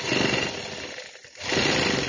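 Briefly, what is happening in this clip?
Sewing machine stitching a seam in short runs.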